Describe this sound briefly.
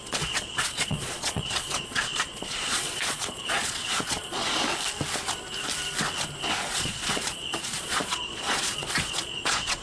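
Hands kneading and pressing a stiff flour dough in a bowl: a run of soft squishes and pats.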